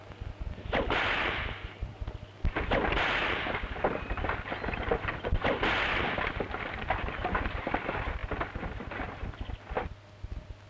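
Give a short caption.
A whip lashing a man's bare back during a flogging: a series of sharp cracks, each trailing off quickly.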